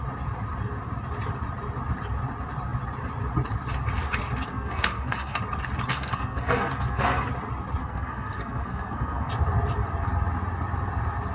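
Crinkling plastic wrapper and clicking of a tart cup as an egg tart is unwrapped and handled by hand, loudest in the middle, over a steady background hum. A few crisp clicks near the end come as the tart is bitten.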